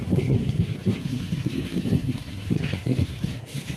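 Water from a garden hose pouring and splashing onto potted plants and soil, over irregular low rumbles of wind on the microphone.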